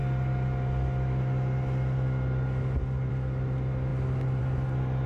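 Boat's outboard motor running at a steady speed, driving the boat along.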